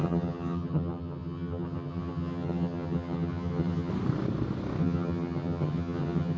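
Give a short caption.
Motorcycle engine running steadily under heavy wind rush over a helmet-mounted phone while riding in traffic.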